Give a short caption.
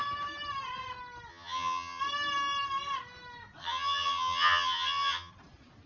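Goats bleating: five calls.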